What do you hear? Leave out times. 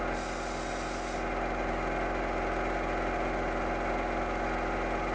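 A Pullmax reciprocating metal-forming machine running, its ram hammering rapidly on a sheet-metal panel fed between its dies to shrink the metal.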